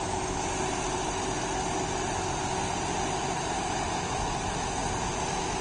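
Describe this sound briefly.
John Deere 5075E tractor's 2.9-litre common-rail diesel running steadily under load, driving a Shaktiman Tusker rotary tiller through the PTO. The tiller's blades spin through soil and banana stalks with a continuous churning.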